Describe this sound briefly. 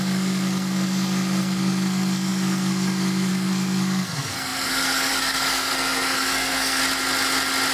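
Diesel engine of a tracked concrete-finishing machine running steadily.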